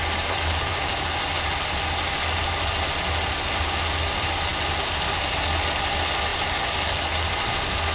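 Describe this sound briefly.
Electric drill running steadily under load, its bit boring into the stub of a snapped steel water-pump bolt lubricated with a little oil.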